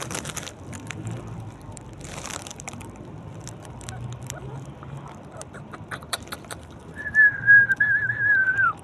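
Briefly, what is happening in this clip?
Two wavering whistles.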